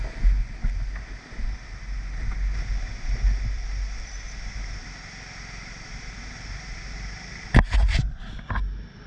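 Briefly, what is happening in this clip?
Motor scooter engine running while riding over a rough plank bridge and a rutted dirt track, with wind rumbling on the microphone and uneven knocks from the bumps.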